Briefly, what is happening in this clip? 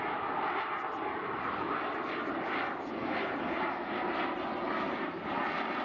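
Dassault Rafale fighter's twin Snecma M88 jet engines in display flight with afterburner lit.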